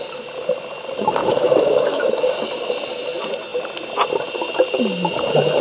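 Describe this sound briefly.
A scuba diver's regulator exhaling underwater.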